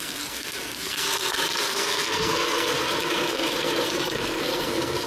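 Jarred tomato-and-basil sauce pouring into a hot electric pressure cooker pot over seared meatballs, starting about half a second in and hissing against the hot metal, loudest at first and then settling to a steady hiss.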